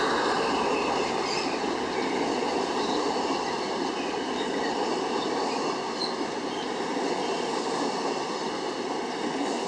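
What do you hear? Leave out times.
A diesel locomotive's horn sounds two short breaks in.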